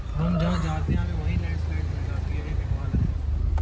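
Car engine and road noise heard from inside the cabin as the car moves slowly over rough ground, a steady low drone with a couple of soft thumps, about half a second in and again near the end.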